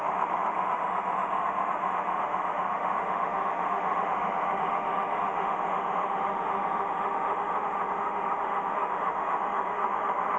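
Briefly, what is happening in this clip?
MTH Premier GP40 model locomotive's sound system playing a steady diesel engine drone as it runs, with the rattle of the freight cars rolling on the track.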